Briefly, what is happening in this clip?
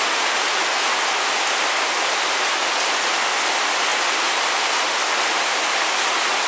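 Heavy rain pouring steadily onto grapevine leaves and a paved yard: a dense, even hiss that holds without let-up.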